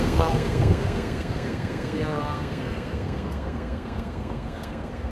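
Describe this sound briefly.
Street sound in a narrow cobbled lane.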